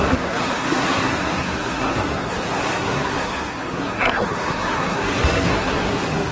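Sea surf washing against a rocky shore, with wind buffeting the microphone; a brief high chirp about four seconds in.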